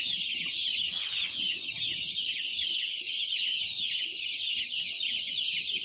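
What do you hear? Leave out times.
Hundreds of young chicks peeping all at once: a dense, unbroken chorus of high cheeps.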